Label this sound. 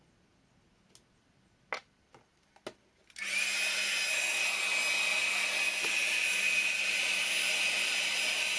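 hair dryer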